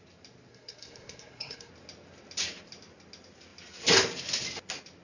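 Hand-cranked cold lamination roller turning with faint clicking, then a plastic laminating sheet rustling as it is handled at the roller: a short rustle about two and a half seconds in and a louder one about four seconds in, lasting most of a second.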